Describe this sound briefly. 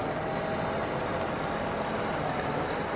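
Farm tractor diesel engines running steadily as a front loader handles a heavy oak log.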